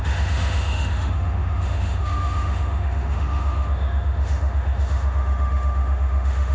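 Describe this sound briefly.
EMD SD45 diesel-electric locomotive's 20-cylinder two-stroke engine running with a deep, steady throb as it passes close at low speed pulling covered hoppers.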